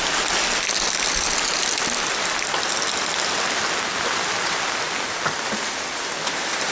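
Heavy squall rain falling on a sailboat under way: a steady hiss with scattered ticks of drops, over water rushing along the hull.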